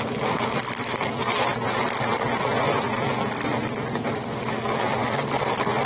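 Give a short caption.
Fingertips rubbing and scratching over crumpled tissue paper, a faint, continuous crinkling with many small crackles.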